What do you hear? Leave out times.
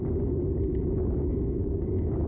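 Steady, loud wind rumble on the microphone of a camera riding on a moving bicycle, with no break or change.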